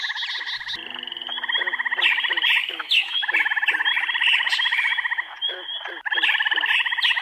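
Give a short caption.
A chorus of frogs calling.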